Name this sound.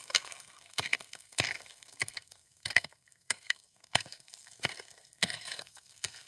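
digging tool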